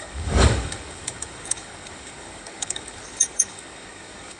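Metal spanner clinking on the brake pipe union at the front brake caliper: a dull thump about half a second in, light metallic ticks, then two sharp clinks in quick succession near the end.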